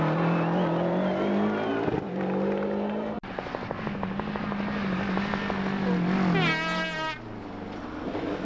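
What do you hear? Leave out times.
Lancia Delta Group A rally car's turbocharged four-cylinder engine revving hard through gear changes as it passes, its pitch climbing and dropping again and again.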